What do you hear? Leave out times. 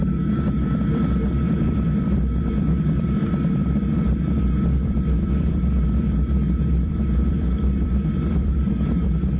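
Loud, steady rumble of wind buffeting and road noise on an action camera riding on a moving e-bike, with a thin steady high tone over it.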